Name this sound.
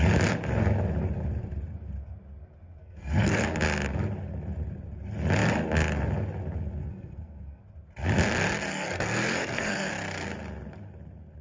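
truck exhaust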